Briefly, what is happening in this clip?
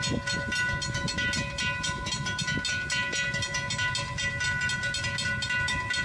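Railroad grade-crossing bell ringing with rapid, evenly spaced strikes over a steady ring: the crossing is activated and its gates are lowering for an approaching train.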